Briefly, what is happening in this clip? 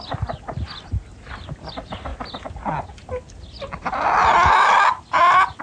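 A flock of chickens clucking and calling in short bursts.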